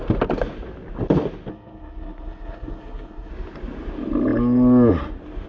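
A motorcycle going down on a muddy track: a few sharp knocks and scrapes in the first second or so. About four and a half seconds in comes a loud drawn-out yell of about a second that drops in pitch at the end.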